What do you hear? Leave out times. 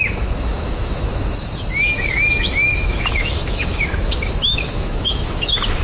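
Woodland birdsong.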